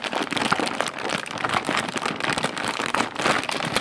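A clear plastic bag crinkling and crackling continuously as hands pull it open.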